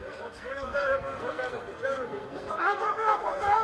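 Men's voices talking and calling out at moderate level, with no clear words.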